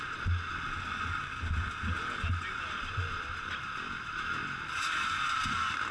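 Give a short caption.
A helmet-mounted camera's microphone picks up a string of short, deep thumps over a steady background hiss.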